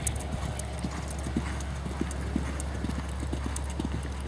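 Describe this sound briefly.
Hoofbeats of a 2006 American Quarter Horse gelding loping on soft arena sand.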